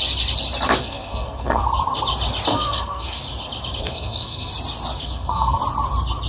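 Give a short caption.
Birds calling faintly.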